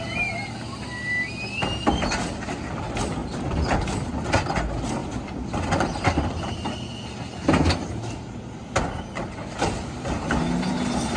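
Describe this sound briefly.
McNeilus rear-loader garbage truck running at the curb, with plastic recycling carts knocking and banging against the hopper as they are tipped by hand.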